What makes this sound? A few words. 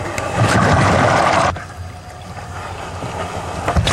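water sloshing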